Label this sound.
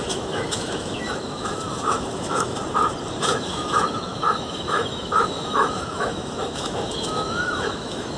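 animal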